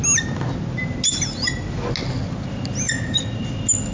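Squeaks of writing on the board as a line and a circled equation number are drawn: a few short, high-pitched chirping squeaks that slide in pitch, one near the start and a cluster in the second half.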